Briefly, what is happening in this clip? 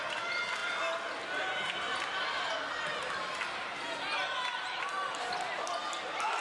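Live basketball game sound in an arena: the ball dribbling on the hardwood court, with voices in the hall.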